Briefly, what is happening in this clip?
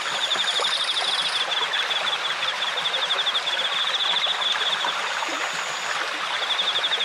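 Steady rush and splash of water at a turning wooden water wheel and its stream.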